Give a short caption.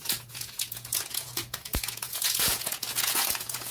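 Foil wrapper of a Pokémon trading-card booster pack being crinkled and torn open by hand.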